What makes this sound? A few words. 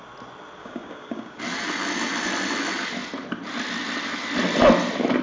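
drill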